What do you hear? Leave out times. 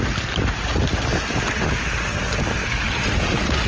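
Steady wet outdoor hiss of rain and wind buffeting the microphone, with faint, scattered footsteps on wet slush and ice.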